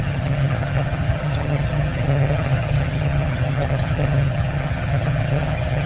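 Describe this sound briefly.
Underwater ambience heard through a GoPro's waterproof housing: a steady, muffled low rumble with a faint hiss above it.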